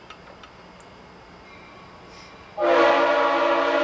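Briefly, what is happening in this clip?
Kansas City Southern diesel locomotive's multi-note air horn sounding long, long, short, long, the standard warning for a grade crossing.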